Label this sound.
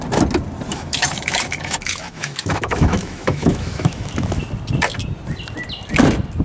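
car door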